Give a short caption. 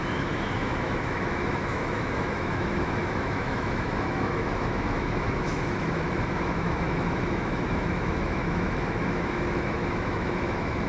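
Intercity coach's engine running as the bus pulls out of its bay and drives off, heard as a steady, even vehicle noise over the terminal's traffic.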